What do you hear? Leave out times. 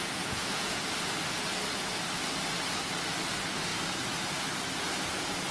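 Water gushing from a burst water main: a tall jet spraying up and falling back, with a steady, loud rushing noise.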